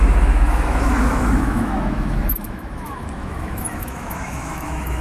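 Street traffic noise from cars passing on a city bridge road. A heavy low rumble in the first half cuts off abruptly about two seconds in, leaving a quieter, steady traffic hum.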